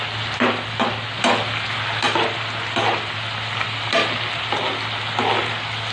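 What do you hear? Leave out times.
Chicken and mixed vegetables stir-frying in a pan: a steady sizzle.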